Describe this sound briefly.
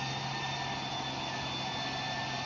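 Mitsubishi Fuso tanker truck's diesel engine running steadily as the truck crawls through deep mud. It makes a low, even hum with a thin steady high tone above it.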